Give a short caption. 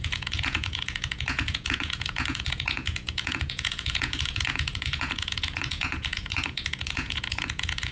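Rapid, continuous typing on a 40% custom mechanical keyboard with Gateron CJ linear switches, an aluminium plate and DCS keycaps, gasket-mounted on top and O-ring-mounted below. The keystrokes come in a dense, unbroken stream.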